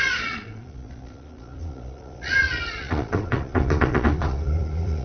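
Samsung EcoBubble front-loading washing machine tumbling a wash: short high-pitched squeaks, one near the start, one about half a second in and a falling one about two and a half seconds in. A quick run of clicks follows, then a low motor hum from about three and a half seconds in.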